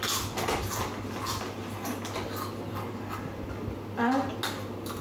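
A few short crunches and clicks of Doritos tortilla chips being bitten and chewed, with a brief voice sound about four seconds in.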